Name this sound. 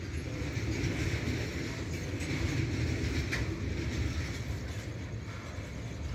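freight train wagons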